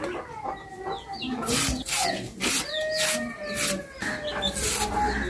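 Chickens clucking, with several drawn-out calls each about a second long, over the sharp cuts of a red onion being sliced on a boti, a fixed floor blade.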